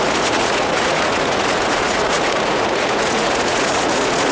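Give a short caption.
Riding noise on a moving motorcycle: wind blasting the phone's microphone, loud and distorted, over the motorcycle's engine running steadily.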